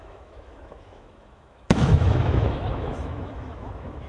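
A 6-inch aerial firework shell bursting: one sharp bang about two seconds in, followed by a rolling echo that fades away over the next two seconds.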